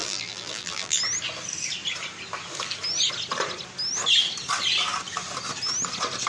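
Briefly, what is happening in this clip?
Many small caged birds chirping and calling together.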